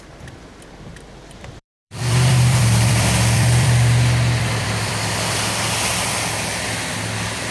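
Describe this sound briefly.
Cars driving through deep floodwater on a street: a steady rush and splash of water pushed up by the tyres, with engine hum underneath.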